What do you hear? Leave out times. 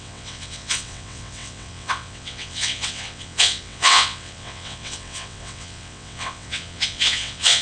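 Cardstock paper pieces being handled and fitted together by hand: faint, irregular taps, light clicks and short paper rustles.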